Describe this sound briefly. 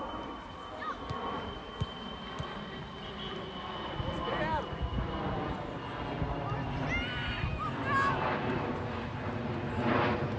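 Shouts and calls from players and spectators at a children's outdoor football match.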